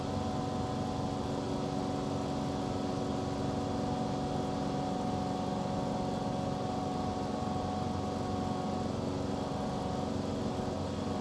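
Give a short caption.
Small piston-engine airplane's engine and propeller running with a steady drone, heard inside the cabin during a climb.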